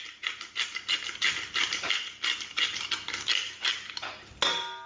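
Hand-twisted pepper grinder cracking black pepper over a steel bowl, a rhythmic dry crunching of about three strokes a second. Near the end there is one sharp metallic clink with a short ring.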